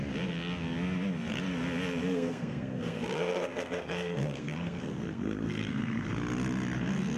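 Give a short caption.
Racing quad (ATV) engines revving hard, their pitch rising and falling again and again as the quads accelerate, shift and go over jumps, often with more than one engine running at once.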